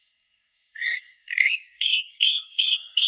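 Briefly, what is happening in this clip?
Chalk-browed mockingbird (sabiá-do-campo) singing: long phrases of varied notes, many given as quick repeated runs, broken by a few short pauses.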